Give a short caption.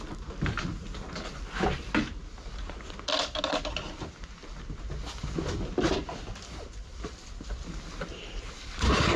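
Cats eating dry kibble: scattered crunching clicks and taps.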